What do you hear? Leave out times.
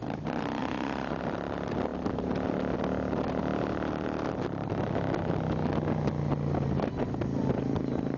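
Harley-Davidson Street Glide's V-twin engine running on the move, its pitch rising and falling as the throttle comes on and off through the bends. Wind buffets the microphone throughout.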